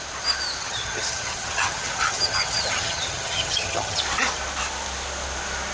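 Rottweiler making short excited whines and yips while it holds a down and sit for its trainer, with one sharper, louder sound about four seconds in.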